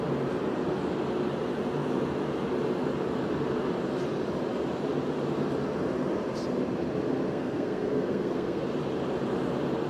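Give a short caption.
Steady blowing hum of a shop heater running, with a couple of faint light clicks from metal engine parts being handled.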